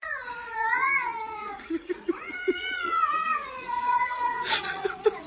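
A cat meowing in long, drawn-out, wavering yowls, two calls running over about four seconds. A few sharp clicks follow near the end.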